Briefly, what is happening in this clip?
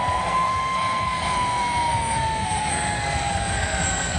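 Small model gas-turbine turboprop engine of a 1:4-scale DHC-2 Beaver running on the ground: a steady turbine whine that drifts slowly up and down in pitch, over a rushing hiss.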